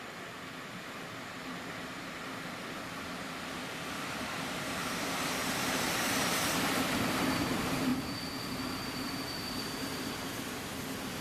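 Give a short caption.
EP07 electric locomotive hauling a train of passenger coaches into the station.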